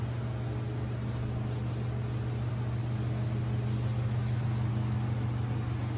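Steady low machinery hum with a faint even hiss of air, like ventilation running in an enclosed steel compartment of a museum submarine.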